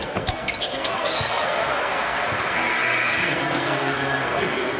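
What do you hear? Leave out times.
A basketball bounced on the hardwood court in a large arena.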